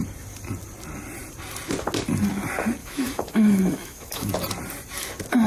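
A couple kissing: breathy sighs and short, low moans, with small clicks in between. The loudest moans come a little past halfway and again near the end.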